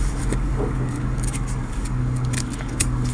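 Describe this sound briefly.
Glossy paper pages of a thin storybook being handled and turned.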